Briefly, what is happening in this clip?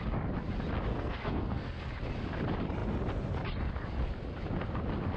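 Wind rushing over the camera's microphone on a bicycle moving at speed: a loud, steady, rumbling rush of noise with no distinct tones.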